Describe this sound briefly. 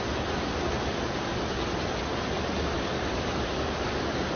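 Heavy downpour of rain falling steadily and evenly onto paving, with water pouring off the edge of a roof canopy.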